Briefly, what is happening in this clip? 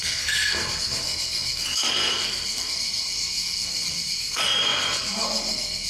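Steady high-pitched drone of insects from outside, with four or five sharp knocks that ring briefly.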